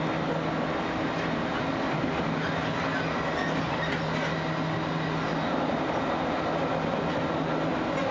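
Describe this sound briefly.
JR Kyushu 813 series (200 subseries) electric train heard from inside the car while running at a steady pace: an even rumble with a constant low hum and a few faint clicks of the wheels over rail joints.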